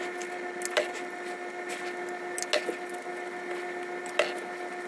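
Three light, sharp clicks, roughly evenly spaced, as small air-motor parts (cylinder, rotor and vanes) are handled and fitted by gloved hands, over a faint steady hum.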